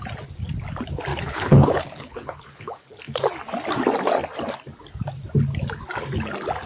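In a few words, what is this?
canoe paddling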